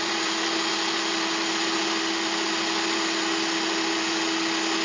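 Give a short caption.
Electric drill running steadily with a 10 mm tile drill bit grinding through a ceramic tile: a constant motor whine over a gritty hiss.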